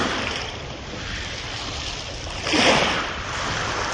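Small waves washing onto a pebble beach: two surges about three seconds apart, the second louder, each fading away over about a second.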